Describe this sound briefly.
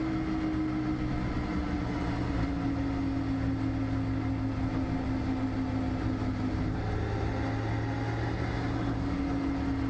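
Car engine heard from inside the cabin of a rally-prepared car, running steadily while driving.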